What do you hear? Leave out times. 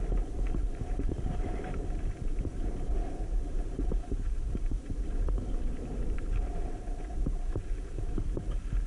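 Mountain e-bike riding over rough dirt and cracked slickrock: a steady low wind rumble on the microphone with frequent knocks and rattles from the tyres and bike jolting over the rock.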